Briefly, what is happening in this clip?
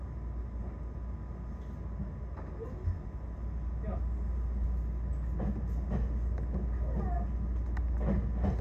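Electric train heard from inside the car as it pulls away.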